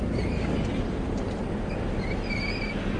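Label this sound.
pickup truck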